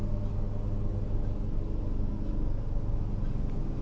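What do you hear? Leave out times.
A steady low hum.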